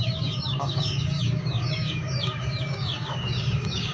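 A dense chorus of short, high chirps from many birds, several a second, over a steady low hum.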